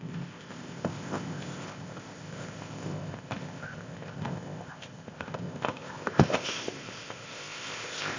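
Dirt bike engine running at low revs, its pitch wavering, with tall grass swishing against the bike and microphone. A few sharp knocks come about six seconds in, the loudest moment, and another near the end.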